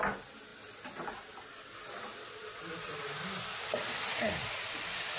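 Minced meat, onions and green peppers sizzling in a frying pan while being stirred with a wooden spoon. Two sharp knocks come right at the start, and the sizzle grows louder from about three seconds in, with a single click near the four-second mark.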